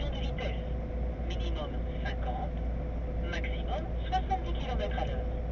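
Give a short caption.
Thin-sounding Italian radio talk playing in a lorry's cab, over the low steady drone of the truck's engine and tyres.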